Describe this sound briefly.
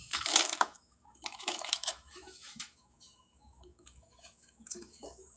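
Handling noise.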